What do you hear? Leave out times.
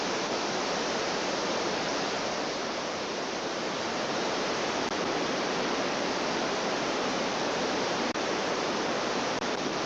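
Fast river rushing over rocks in rapids.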